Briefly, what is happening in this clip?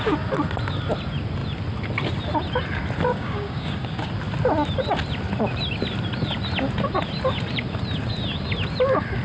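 Chickens clucking over feed, with many short, high chirps falling in pitch scattered throughout.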